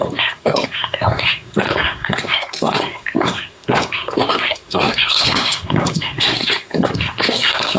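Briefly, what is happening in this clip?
Footsteps crunching and rustling on a leaf-littered dirt trail: a run of short, irregular crackles of dry leaves and twigs underfoot, with some rustle of clothing and gear.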